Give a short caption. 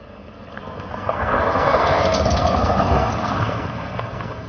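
A car driving fast past on a gravel road.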